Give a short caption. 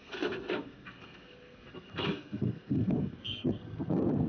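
Heavy earth-moving machinery running: an excavator and trucks working.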